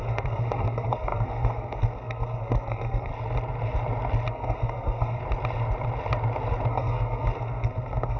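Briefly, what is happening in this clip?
Steady rumble of wind and road vibration picked up by a handlebar-mounted GoPro Hero 4 on a moving bicycle, with faint scattered clicks from bumps.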